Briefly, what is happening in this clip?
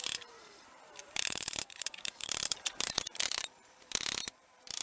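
Wooden pegs scraping and creaking against a wooden rail as they are worked into it, in about nine short rasping bursts with pauses between.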